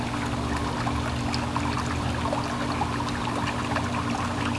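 Swimming-pool water trickling and lapping steadily, with small scattered drips and a steady low hum underneath.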